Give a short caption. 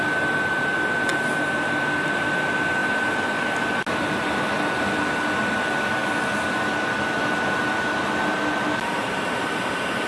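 FS E656 electric locomotive running at a standstill.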